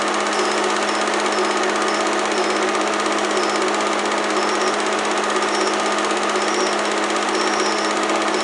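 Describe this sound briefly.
Film projector running: a steady mechanical clatter with a constant hum underneath.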